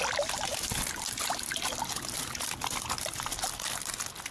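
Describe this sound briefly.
Water pouring and trickling out through the mesh of a fishing keepnet as it is lifted out of the lake.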